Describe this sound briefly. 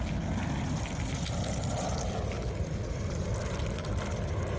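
Homemade RC buggy driving over wet mud: its small electric motor running, with scattered clicks from the wheels and wind noise on the microphone.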